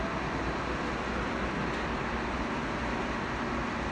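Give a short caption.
Steady din of textile mill machinery running in a large factory hall.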